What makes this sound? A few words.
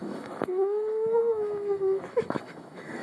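human voice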